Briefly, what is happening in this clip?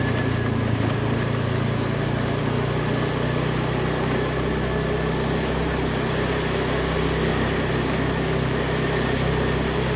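Steady engine and road noise of a vehicle being driven, an even hum that holds without change.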